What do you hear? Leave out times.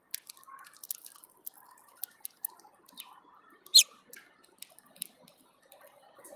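House finches pecking and cracking seed in a plastic window feeder.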